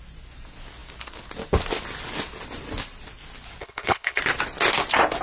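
Paper rustling and a few soft knocks as a hardcover picture book is handled and a page turned. The handling is loudest in a brief cluster of crackles about four and a half seconds in.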